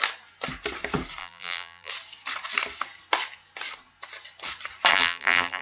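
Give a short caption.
A deck of tarot cards being shuffled by hand.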